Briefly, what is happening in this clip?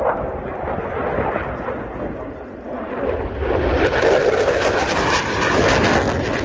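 F-16 fighter jet making a display pass.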